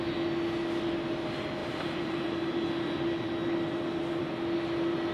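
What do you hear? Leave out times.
Airbus A330-202 twin-engine jet airliner landing: steady jet engine noise with a constant low hum.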